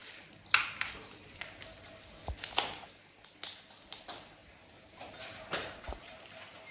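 Scattered light clicks and clinks of macaws' and a cockatoo's beaks picking seed from a metal tray and cracking the seeds.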